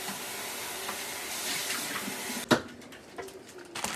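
Kitchen sink tap running as an emptied meat tray is rinsed out under it. The water stops about two-thirds of the way through, with a single sharp knock, the loudest sound.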